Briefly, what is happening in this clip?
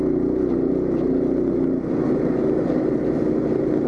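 Coleman CT200U mini bike's single-cylinder four-stroke engine under throttle while riding on snow.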